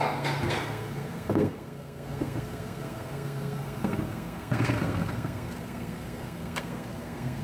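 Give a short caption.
Cordless impact driver rattling in short bursts as it drives screws into a sheet-metal enclosure, with a few separate knocks.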